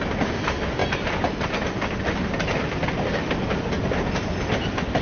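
Freight train of covered grain hopper cars rolling past, steel wheels clicking over the rail joints over a steady rumble.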